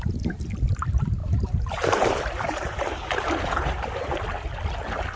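River water splashing and sloshing around a person's legs as he wades through it, setting in strongly about one and a half seconds in and going on in uneven surges. Before that, only a low rumble.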